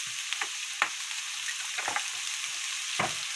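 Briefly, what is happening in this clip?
Sliced onion, cabbage, zucchini and carrot sizzling in oil in a frying pan over high heat, with irregular sharp clicks and scrapes of a wooden spatula stirring them against the pan.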